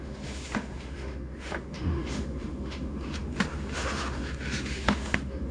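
Pages of a thick book being turned by hand: faint paper rustling with a few short, soft flicks of the leaves.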